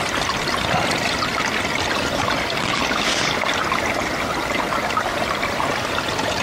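Small woodland stream trickling, faint and steady.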